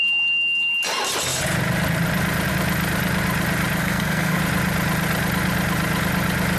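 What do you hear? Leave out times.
Yanmar D40 outboard motor being cranked by its electric starter while a high steady warning beep sounds.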